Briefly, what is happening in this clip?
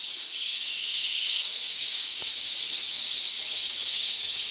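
Cicadas singing.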